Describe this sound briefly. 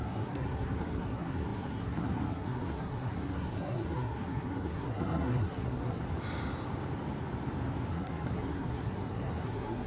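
Steady road and engine noise heard inside a car's cabin while driving at highway speed: a constant low rumble.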